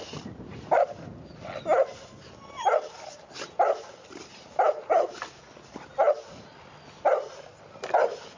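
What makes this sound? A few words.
dog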